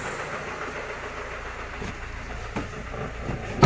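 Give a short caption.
Toyota Prado 2TR-FE 2.7 L four-cylinder petrol engine running with a steady rhythmic knock, which is put down to worn crankshaft bearings.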